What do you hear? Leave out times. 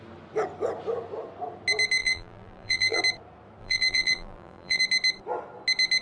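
A dog barks several times.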